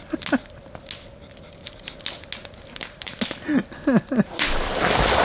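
Campfire crackling, with sharp irregular pops from the burning wood. Near the end, footsteps crunch through snow and brush against branches.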